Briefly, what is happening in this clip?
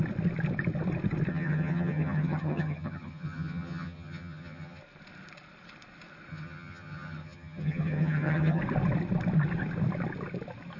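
Scuba diver breathing through a regulator, heard underwater.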